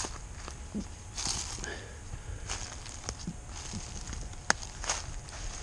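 Footsteps through dry leaf litter and undergrowth on a woodland floor: a string of irregular crunches and rustles, with one sharper click about four and a half seconds in.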